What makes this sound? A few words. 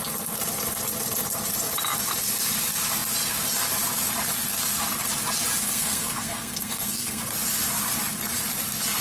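frying eggs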